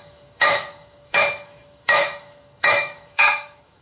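Cross-peen hammer striking a red-hot flat steel bar over the edge of the anvil, drawing the bar out. There are about five even blows, roughly three-quarters of a second apart, each ringing briefly. The blows stop about three and a half seconds in.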